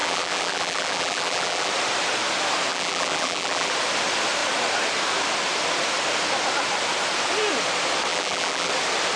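Small waterfall pouring over rocks into a mountain stream: a steady, even rush of water.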